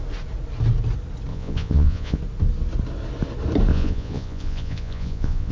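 Dull thumps of footsteps and handling on a handheld camera's microphone as it is carried along a carpeted hallway, about one thud a second, with a few faint clicks.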